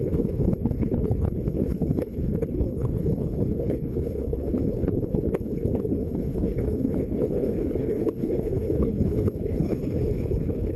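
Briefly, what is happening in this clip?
Freight train rolling slowly through a rail yard during shunting: a steady low rumble of engine and wheels.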